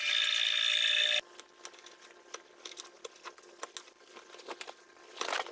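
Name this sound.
drill press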